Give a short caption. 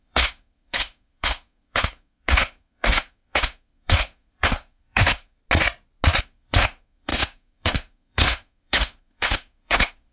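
A wooden toothpick being punched through a Styrofoam foam tray.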